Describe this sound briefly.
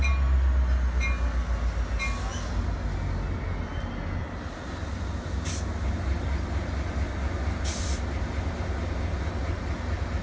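Metra MP36PH diesel passenger locomotive pulling in and standing close by.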